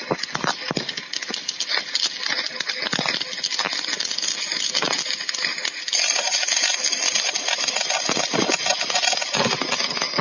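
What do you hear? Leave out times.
Stick (MMA) electrode welding arc on steel, crackling and sputtering continuously with many sharp pops as the bead is laid.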